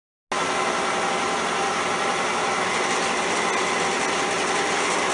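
Milling machine running steadily with an end mill taking a cut along a gib strip held in the vise. The sound starts suddenly about half a second in, out of dead silence.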